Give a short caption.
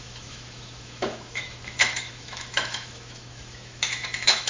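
Steel bolts clinking against the metal of a 4L60-E transmission pump as they are picked up and set into its bolt holes by hand: light metallic clicks in irregular little clusters.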